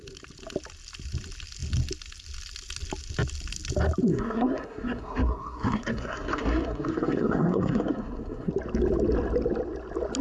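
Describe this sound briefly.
Muffled underwater bubbling and gurgling heard through a submerged camera, with scattered knocks and clicks.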